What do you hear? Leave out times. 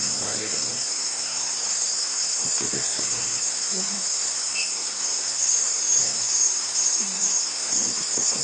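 Night chorus of crickets and other insects: a steady high-pitched trill.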